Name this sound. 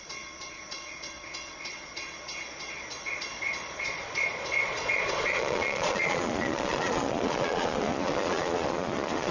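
train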